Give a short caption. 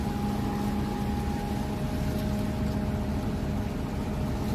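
Combine's diesel engine idling steadily with a constant low hum, while the corn head's drive stands still.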